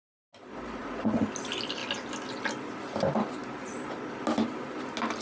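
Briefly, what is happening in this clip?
Water poured from a small plastic measuring cup into a plastic mixing bowl, among scattered clicks and knocks of the cup, bowl and packets being handled.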